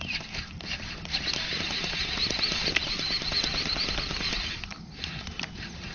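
Baitcasting reel and rod being handled during a lure retrieve, with small clicks throughout. A high wavering trill runs for about three seconds from a second in, and a few short high chirps follow near the end.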